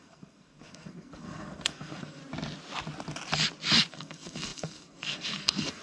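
Rustling and scraping of camouflage clothing and brush close to the microphone as someone settles down in the undergrowth, with a couple of sharp clicks.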